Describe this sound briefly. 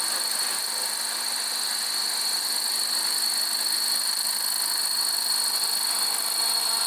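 600-size radio-controlled scale Bell 212 helicopter in flight.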